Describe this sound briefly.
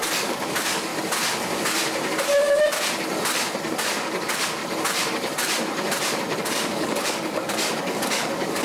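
Steam-hauled train running at speed, heard from an open carriage window behind the three-cylinder Bulleid West Country Pacific 34046 Braunton: a fast, even beat over the steady noise of wheels on rails.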